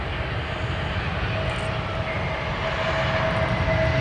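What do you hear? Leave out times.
Southwest Boeing 737 jet landing: a steady engine whine over the engine noise as it comes in on approach, growing louder.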